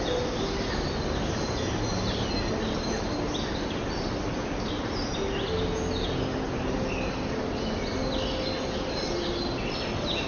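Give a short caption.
Tropical rainforest ambience: a steady high insect drone with many short bird chirps and calls over an even background hiss.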